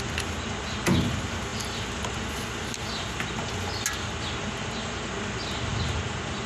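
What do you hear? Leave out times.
Steady background noise with short, high chirps repeating throughout and a few sharp clicks and knocks as a hand handles a Mercedes truck's wiring harness and fittings by the chassis rail.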